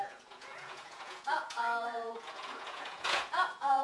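A wicker toy basket's lid knocking down once, a little over three seconds in, amid a few short, held voice-like notes.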